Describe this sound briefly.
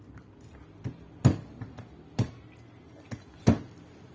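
A large knife chopping into the spiky husk of a whole durian: about a dozen sharp, irregular knocks as the blade is struck into the shell to split it open.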